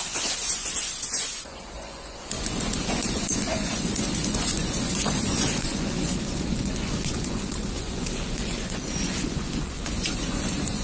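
Rustling steps through forest undergrowth. After a cut about two and a half seconds in, a wood campfire burns with a steady low rush and frequent sharp, irregular pops and crackles.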